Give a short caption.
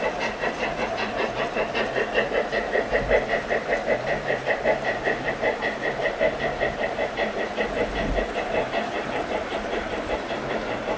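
Garden-railway model steam locomotives running with their chuff sound on, a steady rhythmic chuffing that grows quieter as the train moves away.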